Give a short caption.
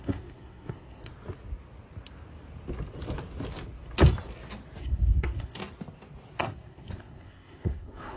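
An irregular run of knocks, thuds and clicks from a wooden door being handled and pushed open, with handling noise close to the microphone.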